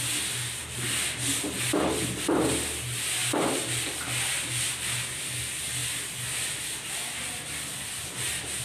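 A duster wiping a whiteboard: steady repeated rubbing strokes across the board, with three short knocks between about two and four seconds in.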